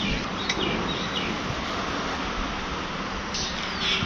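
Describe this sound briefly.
Steady outdoor background hiss with birds chirping.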